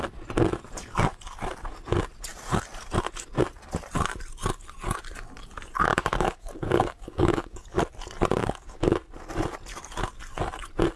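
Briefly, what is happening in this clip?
Crushed ice being bitten and chewed, a dense, irregular run of sharp crunches and cracks that continues throughout.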